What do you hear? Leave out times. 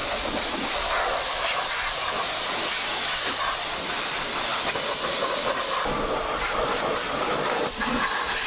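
Pressure washer jet blasting water onto a rusty lawn tractor: a steady hissing spray whose tone shifts as the jet moves over metal, tyres and concrete.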